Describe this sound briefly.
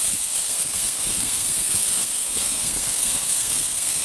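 Water rushing and splashing over a rock in fast-flowing shallow water, close to the microphone.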